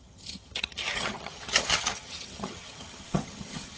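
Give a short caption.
A page of a picture book being turned and the book handled.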